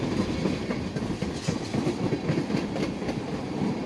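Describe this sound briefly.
Freight train of tank cars rolling past close by: a steady rumble and clickety-clack of steel wheels on the rails, with a few brief, sharp, high metallic sounds from the wheels.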